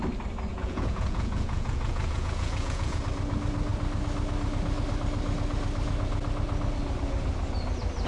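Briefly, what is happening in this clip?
Narrowboat's diesel engine running at varying throttle while reversing.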